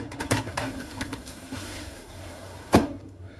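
Metal baking tray scraping and clattering as it is slid onto an oven rack, then one sharp knock about three seconds in as it settles into place.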